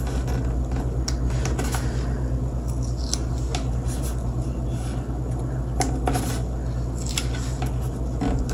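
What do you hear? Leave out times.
Paper stickers being handled and pressed onto planner pages by hand.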